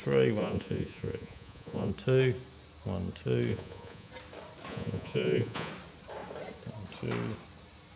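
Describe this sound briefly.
A steady, high-pitched insect chorus that does not let up, with a man's low voice muttering at times underneath it.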